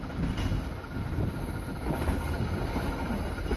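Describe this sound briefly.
Electric tram running along its track, heard from its open upper deck: a steady low rumble of wheels on rail with a faint steady whine above it.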